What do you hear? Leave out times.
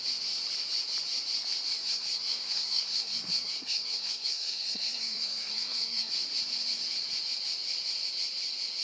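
Cicadas singing in a steady, high, shrill chorus with a fast pulsing texture.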